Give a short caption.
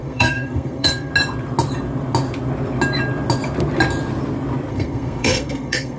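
Metal cutlery clinking and scraping against a glass bowl, in irregular sharp clinks, some ringing briefly, over a steady low hum.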